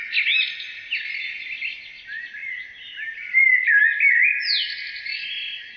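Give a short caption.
Songbirds singing.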